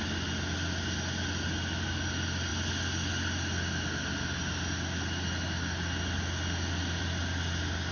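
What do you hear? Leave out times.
Boeing 747-400 jet engines running steadily on the ground after pushback: a continuous roar with faint held high whines.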